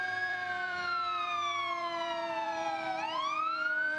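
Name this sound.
fire engine siren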